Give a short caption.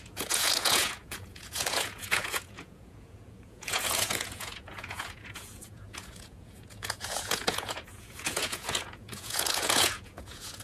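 Bible pages being leafed through: a run of short papery rustles and flips, in clusters with brief pauses between.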